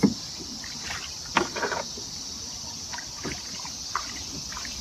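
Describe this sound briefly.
Steady high insect chorus from the surrounding woods, with a few sharp knocks and taps from the small fishing boat and tackle scattered through it.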